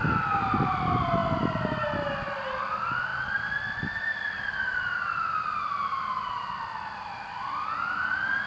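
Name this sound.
siren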